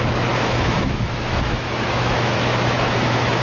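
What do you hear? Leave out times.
Ocean surf breaking and washing onto a sandy beach.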